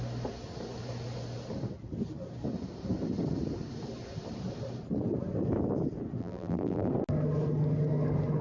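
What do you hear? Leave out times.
Military vehicle engine running with a steady low drone.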